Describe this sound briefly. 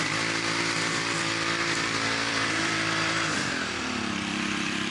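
Gas string trimmer engine running hard, its pitch rising and falling as it cuts thick overgrown grass.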